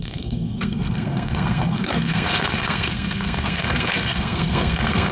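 Plastic bubble mailer crinkling and crackling as it is handled and pulled open, with scattered sharp crackles through a steady rustle.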